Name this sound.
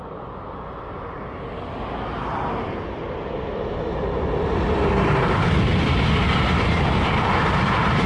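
train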